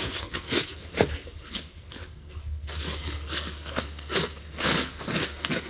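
Dry leaf litter rustling and crunching in irregular bursts as coyotes walk and nose about right in front of the trail camera, over a steady low hum.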